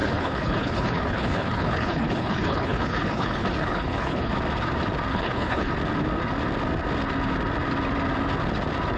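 Class 10 off-road race car running hard on a dirt course, heard from inside the cockpit: a steady, loud mix of engine and rough-road noise.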